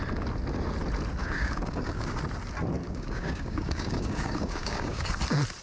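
Wind buffeting the mountain biker's GoPro microphone together with the rolling noise of a mountain bike on a dirt trail during a fast descent. The rush drops away about five and a half seconds in as the bike slows.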